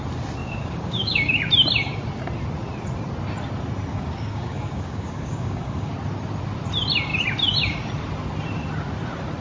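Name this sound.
eastern bluebird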